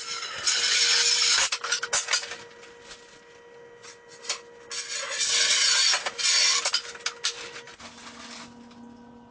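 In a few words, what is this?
wooden boards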